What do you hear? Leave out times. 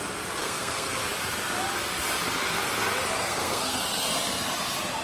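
Large ground fountain firework spraying a tall column of sparks with a steady rushing hiss.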